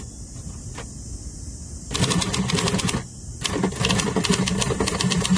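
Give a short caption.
A 1960 Olympia SM-4 manual typewriter being typed on: quick runs of key and typebar strikes with the carriage stepping along, broken by short pauses.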